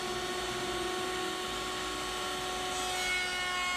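Table-mounted router running steadily at full speed with a high, even whine as a board stood on end is fed past the dovetail bit, cutting a sliding dovetail on the board's end. The whine's tone shifts about three seconds in.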